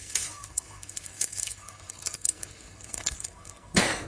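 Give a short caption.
Rustling and crackling of leaves and twigs being handled at a wild bee nest.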